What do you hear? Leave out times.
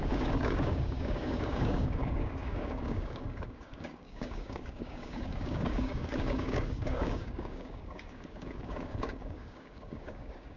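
Mountain bike riding down a rough dirt and gravel trail: tyres crunching over the ground and the bike rattling over bumps.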